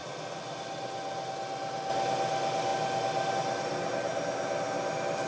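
Bridgeport-type knee mill running, its spindle turning for a finishing boring pass with the quill on power feed: a steady mechanical hum with a steady whine, getting louder about two seconds in.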